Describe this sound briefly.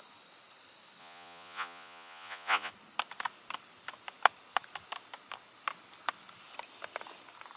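Evening insect chorus: a steady high-pitched trill that holds one pitch throughout.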